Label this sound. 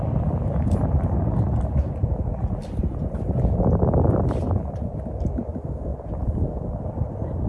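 ambient noise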